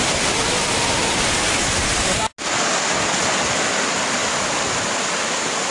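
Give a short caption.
Waterfall water pouring and splashing down sloping rock slabs, a steady rush.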